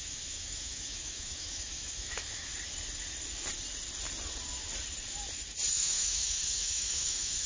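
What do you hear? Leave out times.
A steady, high-pitched hiss with a few faint clicks.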